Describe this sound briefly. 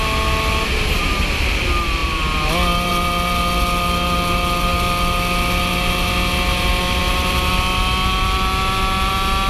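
Yamaha KT100 two-stroke kart engine running at high revs.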